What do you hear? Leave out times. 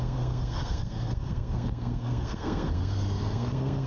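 Big-rig diesel engine revved hard and held at high revs during a drift, its pitch climbing, holding steady, briefly dropping and climbing again, heard close from a camera on the truck's side.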